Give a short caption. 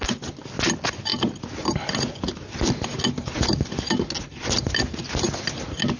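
Metal hand tools and parts clinking and clanking in irregular knocks.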